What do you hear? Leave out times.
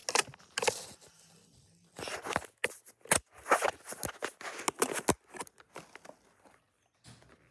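Clear plastic blister packaging and cardboard of Roblox toy figure packs crinkling, crackling and tearing as they are handled and opened, in irregular spurts with short pauses.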